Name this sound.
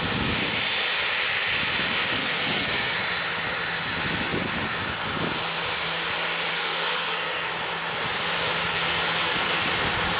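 jet engine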